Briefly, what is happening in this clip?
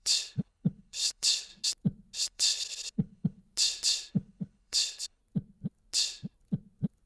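Looped beatbox percussion playing back from a looper app: low mouth-kick thumps alternating with hissy snare and hi-hat sounds in a steady beat.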